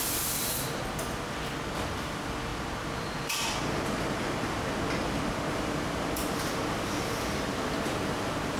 Poznan, Batorego housing estate, shopping center - laundry
employee of the laundry ironing a suit with steam iron. hum of the big commercial washing machines, dryers and ventilation system.
Poznan, Poland, 18 August 2013